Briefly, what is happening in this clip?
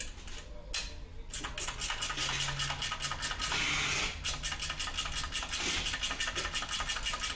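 Ratchet wrench clicking rapidly in two long runs with a short break between, tightening the muffler's mounting bolts, with a few sharper metal knocks and scrapes.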